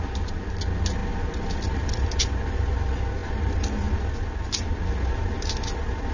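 Light, irregular metallic clicks and ticks of steel tweezers picking small watch-movement parts out of a stainless wire-mesh cleaning basket, over a faint steady low hum.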